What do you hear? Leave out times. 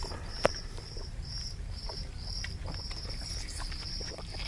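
A person sucking and chewing juicy cashew apples, with a few short wet smacks.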